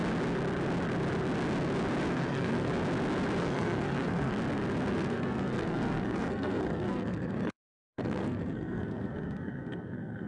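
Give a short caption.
Motorcycle running steadily down the road under a heavy rush of wind and road noise on the dash camera's microphone.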